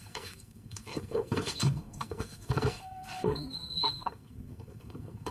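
Light clicks, taps and scrapes of a screwdriver and hands on a Deltron amplifier's metal case as its cover screws are undone, with a brief high squeak about three and a half seconds in.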